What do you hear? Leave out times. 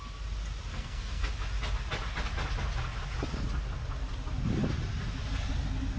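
A low, steady engine rumble from the Field Marshall's single-cylinder two-stroke diesel engine running. Over it, steam whistles sound.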